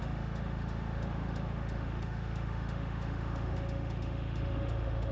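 An engine running steadily, with an even, unchanging pulse.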